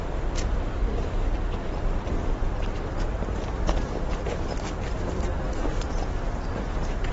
Autohupe. Lawaetzweg Ecke Altonaer Poststraße. 31.10.2009 - Große Bergstraße/Möbelhaus Moorfleet
Lawaetzweg Ecke Altonaer Poststraße 16